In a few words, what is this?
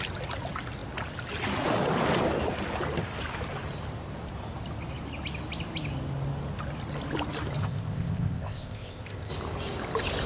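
kayak paddle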